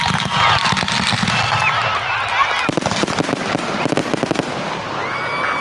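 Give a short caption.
Aerial fireworks going off.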